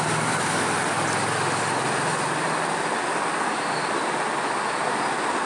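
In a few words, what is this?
background noise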